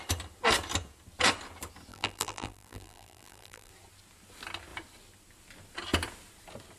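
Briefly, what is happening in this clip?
Metal tool work at a bench vise.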